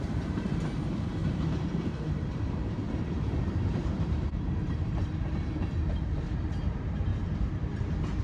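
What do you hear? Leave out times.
Freight train passing: diesel locomotives running with a steady low rumble.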